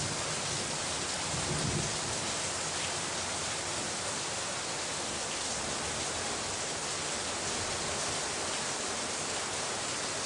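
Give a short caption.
Heavy rain pouring steadily, a dense even hiss.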